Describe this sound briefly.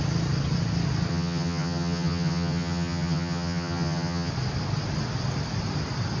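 Forest ambience: a steady high insect drone.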